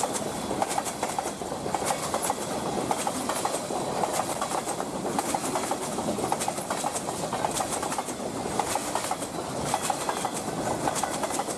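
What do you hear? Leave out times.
Loaded freight train of covered hopper cars rolling past at close range: steady rumble of steel wheels on rail with continuous clicking and rattling of wheels and car bodies.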